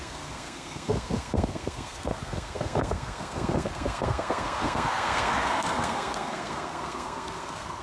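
A car passing on the street, its tyre and road noise swelling to a peak and fading over a few seconds, after a run of soft knocks and rustles of handling and wind on the microphone.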